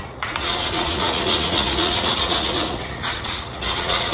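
Hand wet-sanding with 400-grit wet/dry sandpaper on the primed steel cab of a 1972 Chevrolet C10: quick back-and-forth rubbing strokes that start about half a second in, with a short break a little after three seconds. This is the final sanding of the primer before black paint.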